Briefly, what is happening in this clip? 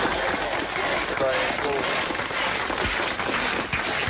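Several people talking over one another and laughing loudly, with some clapping mixed in.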